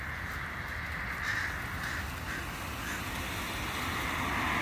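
A flock of crows cawing overhead, many calls overlapping, over a steady low rumble. A vehicle's sound starts to build near the end.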